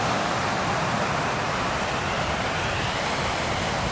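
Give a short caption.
Ocean surf breaking and washing up a sandy beach, a steady wash of noise, with wind rumbling on the microphone.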